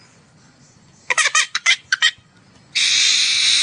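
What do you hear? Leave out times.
A baby gives a few short, high squeals.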